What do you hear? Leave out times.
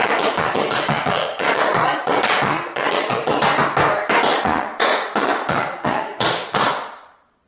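Tap shoes striking a wooden tap board in a fast, continuous run of sharp clicks: riffs, heel drops and toe drops of a rhythm-turn combination.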